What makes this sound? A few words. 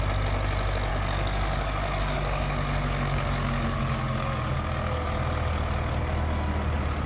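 tractor engine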